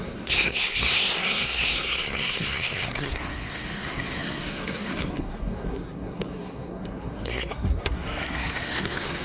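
Spinning fishing reel being cranked: a loud high whir from the reel's gears for about three seconds, then a few sharp clicks, and a softer whir near the end.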